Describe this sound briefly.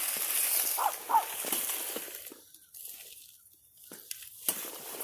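Dry oak leaves crunching and rustling under footsteps and a rolling measuring wheel.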